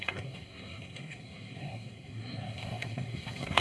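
A sooty-headed bulbul beating its wings and pecking as it grips and fights a man's hand, heard as scattered flaps and sharp clicks with a quick cluster of clicks near the end. A low hum runs underneath.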